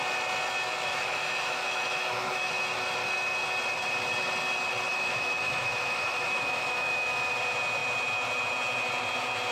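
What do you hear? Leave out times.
Wood router in a Maslow CNC sled running at full speed with a steady whine, its bit cutting through plywood.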